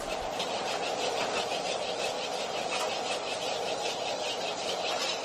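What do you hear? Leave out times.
Wok cooking: a steady rushing burner noise under a metal ladle scraping and tapping against a wok as egg fried rice is stirred and tossed, in quick clicks.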